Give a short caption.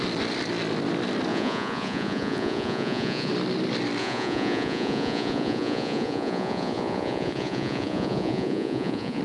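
Several racing motorcycle engines running hard together, their pitch rising and falling as the bikes accelerate, slide through the corners and pass.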